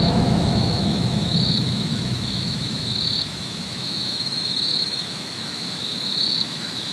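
Crickets trilling steadily at one high pitch, swelling a little louder every second or two, over a faint low rumble.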